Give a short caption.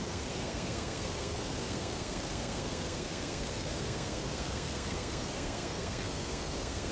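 Steady, even hiss with no knocks or calls standing out.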